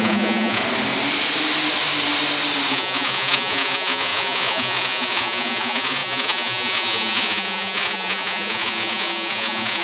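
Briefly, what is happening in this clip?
Alcohol-burning pulling tractor engines at full throttle, loud and steady.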